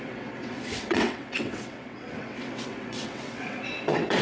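Kitchen clatter at the stove: a sharp knock about a second in, the loudest sound, and another couple of knocks near the end.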